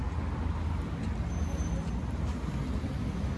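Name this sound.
traffic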